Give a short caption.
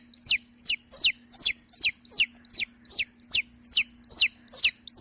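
A young domestic chicken chick peeping.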